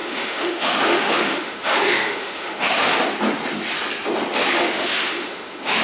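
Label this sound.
fabric rustling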